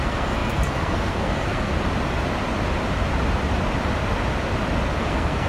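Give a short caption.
Takakkaw Falls, a very tall plunging waterfall, gives a steady, unbroken rush of falling water with a strong low rumble underneath.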